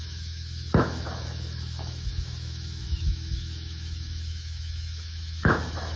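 Two rifle shots about four and a half seconds apart from a Henry Long Ranger lever-action hunting rifle, each a sharp crack with a short fading tail.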